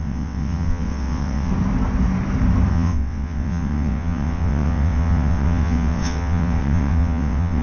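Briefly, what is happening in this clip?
Wind rushing over the microphone with a steady low road rumble, as heard from a moving bicycle, with a couple of faint clicks.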